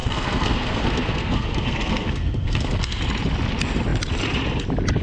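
Rocky Mountain Slayer mountain bike descending a trail: wind rushing over the action camera's microphone, with frequent sharp clicks and rattles from the bike over bumps.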